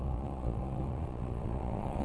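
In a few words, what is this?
diesel locomotive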